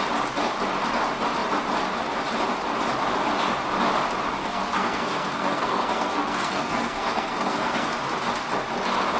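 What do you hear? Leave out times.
Heavy rain falling steadily: a dense, even hiss with many close drops ticking through it.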